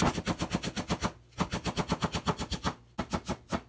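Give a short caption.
Kitchen knife slicing white spring onion on a cutting board.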